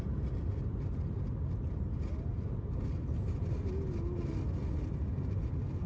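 Steady low rumble of car road and engine noise heard inside the cabin.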